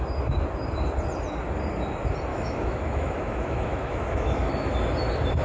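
Distant Arriva Stadler GTW diesel multiple unit approaching, its low rumble growing slowly louder in the second half. Small birds chirp in short high notes throughout, and a few low thumps sound near the start and end.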